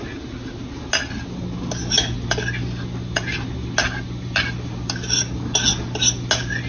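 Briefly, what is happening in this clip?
Metal spoon clinking and scraping inside a plastic measuring cup, scraping out a melted butter and brown sugar mixture.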